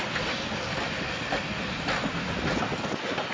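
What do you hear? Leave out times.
A double-headed steam train passes close by.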